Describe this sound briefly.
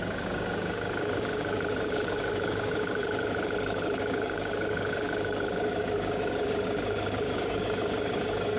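Ford Mondeo 2.0 TDCi four-cylinder common-rail diesel with a Delphi injection system, idling steadily, with a steady whine over the idle.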